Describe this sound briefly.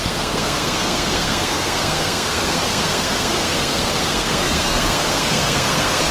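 Shallow, low-flowing forest creek running over small rock steps and cascades.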